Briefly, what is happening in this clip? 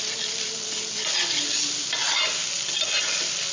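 Fried rice sizzling on a hot teppanyaki griddle as it is stirred and chopped with metal spatulas, with a steady hiss and frequent sharp clicks and scrapes of the spatulas on the plate.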